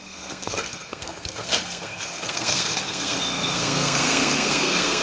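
A few faint clicks, then a motor vehicle going by: a rushing noise with a low hum that builds over a couple of seconds and starts to fade near the end.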